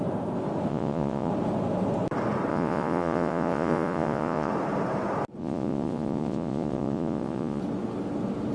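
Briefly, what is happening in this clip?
Car driving along a highway, heard from inside the cabin.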